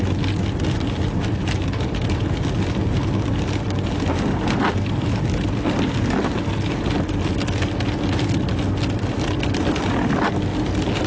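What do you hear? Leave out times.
A car's engine and tyres running on a wet road, heard from inside the car, with a steady low hum and road noise. Rain is falling on the car, and a few short higher-pitched sounds come now and then.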